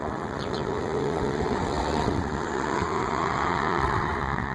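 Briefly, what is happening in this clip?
A road vehicle passing on the street.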